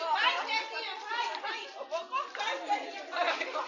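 Several people talking at once, overlapping chatter of a small group.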